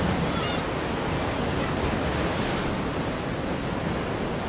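Strong wind and sea surf at the shore: a steady, even rushing noise.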